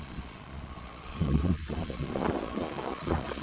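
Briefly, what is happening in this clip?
Class 66 diesel locomotive approaching with a freight train.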